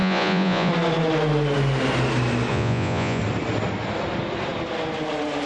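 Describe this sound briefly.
Pilatus PC-9/A turboprop aircraft flying past overhead in formation, their engine and propeller drone dropping in pitch as each wave of aircraft passes.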